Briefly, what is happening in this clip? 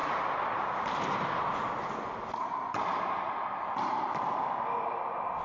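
Racquetball rally.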